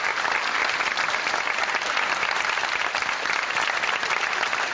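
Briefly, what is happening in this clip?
Concert hall audience applauding.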